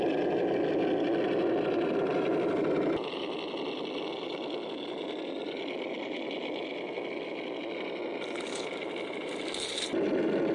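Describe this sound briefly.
Simulated V8 engine sound from an RC crawler's sound module, running steadily and switching abruptly between louder and quieter stretches several times.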